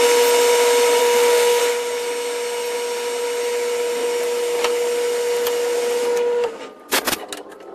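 Metal lathe running with a steady whine while a twist drill is run back into the pilot hole of a spinning brass workpiece, with a cutting hiss over the first two seconds. The drill is then withdrawn and the lathe runs on more quietly. Near the end the whine cuts off suddenly and a few short clacks follow.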